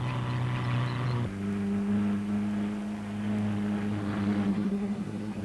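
Racing car engine running with a steady drone, its pitch dropping abruptly about a second in.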